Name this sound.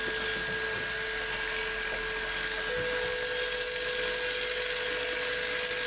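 ATV engine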